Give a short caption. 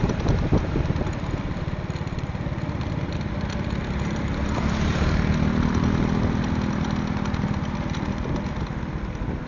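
Small motorcycle engine running at low riding speed, with a steady low drone mixed with road and wind noise.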